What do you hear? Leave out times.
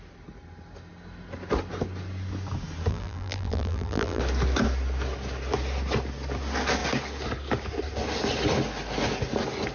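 Unpacking noises: packaging rubbing and scraping.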